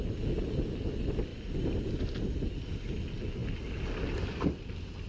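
Wind buffeting a bike-mounted camera's microphone while riding a mountain bike on a paved road, a steady low rumble mixed with tyre and road noise. A single sharp knock near the end, as from a bump in the road.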